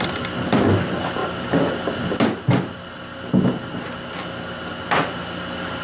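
Irregular handling clicks and knocks, about half a dozen, as wiring is worked and fished through a small hole in a plastic kayak hull, over a steady low hum.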